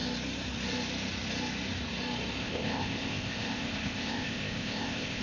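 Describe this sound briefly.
A small engine running at a steady speed throughout.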